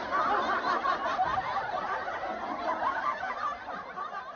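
Laughter that goes on without a break and fades toward the end.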